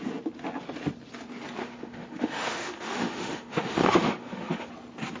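Cardboard rubbing and scraping as a long shrink-wrapped box is slid out of a shipping carton, with rustling and a few sharp knocks.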